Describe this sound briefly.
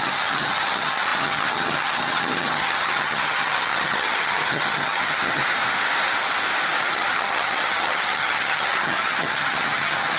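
Heavy rain pouring down as a loud, steady hiss.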